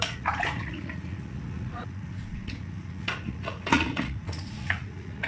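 A wooden spoon stirring a watery stew in an aluminium pressure cooker, knocking and scraping against the pot, then the cooker's metal lid being set on. There is a steady low hum underneath.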